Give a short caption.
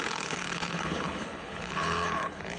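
Rotary engine of a Mystery Machine van replica revving hard during a tyre-smoking burnout, its pitch rising and falling.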